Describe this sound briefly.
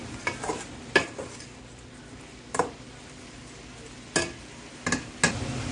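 Metal ladle stirring shrimp in a stainless steel pot, sizzling, with sharp clinks and scrapes of the ladle against the pot.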